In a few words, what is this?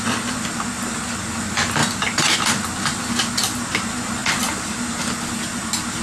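clock parts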